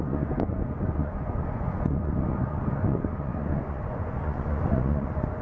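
McDonnell Douglas MD-11 trijet's engines at takeoff thrust, heard from behind as it rolls away down the runway: a steady, deep rumble with a faint steady whine above it.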